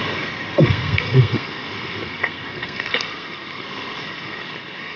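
Whitewater of a river rapid rushing around an inflatable oar raft, with a few low thumps about a second in as the raft hits the waves.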